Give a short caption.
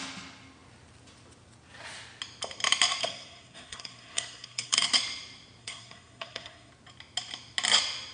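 Small metal clinks and clicks of steel bolts, sockets and a ratchet extension being picked up, set down and threaded by hand into an aluminium motor end bell, in short separate bursts.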